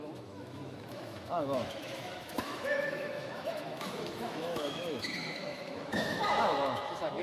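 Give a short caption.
Badminton doubles rally: sharp racket hits on the shuttlecock and thuds of players' feet on the court, with players' shouts and voices, echoing in a large hall.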